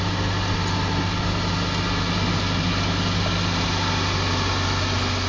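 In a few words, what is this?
bulldozer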